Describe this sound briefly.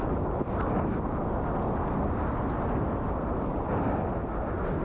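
Churning whitewater from broken surf rushing and washing close around a GoPro: a loud, steady, rumbling wash with no let-up.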